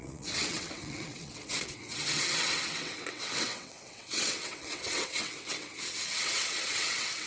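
A new car sponge squeezed and kneaded in thick soapy foam: wet squelching and the crackle of suds. It comes in several swells, the loudest a couple of seconds in.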